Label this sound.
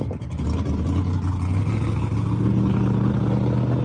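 car engine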